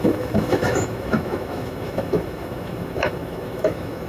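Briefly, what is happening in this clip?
Small plastic clicks and scrapes of an uncapped automotive relay being handled and pushed into its relay socket.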